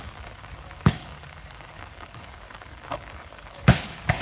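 Sharp slaps of hands striking a volleyball during a rally: one hit at the start, a loud one about a second in, and a quick run of hits near the end as a player attacks at the net, over a steady hiss.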